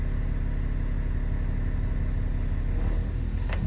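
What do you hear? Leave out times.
Double-decker bus engine running steadily while stopped.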